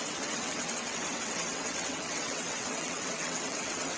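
Italian high-speed gold chain-making machine running steadily, giving a dense, even mechanical noise.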